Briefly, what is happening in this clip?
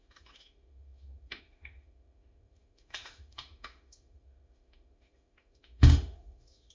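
Irregular clicks, taps and a few sharper knocks from handling kitchen items, as a vinegar bottle is opened and its small plastic cap is set down on the wooden cutting board.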